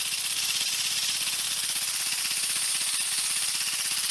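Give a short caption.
3D-printed compressed-air piston engine running on 60 PSI air with its propeller spinning: a loud steady rush of exhausting air over a low hum.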